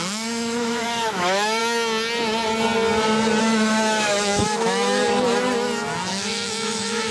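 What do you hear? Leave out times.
Small youth ATV engines revving and backing off as they race around a motocross track, their pitch rising and falling over and over, with more than one machine heard at once.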